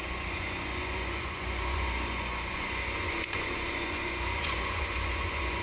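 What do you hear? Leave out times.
Go-kart engines running hard around a track, the engine note rising and falling steadily.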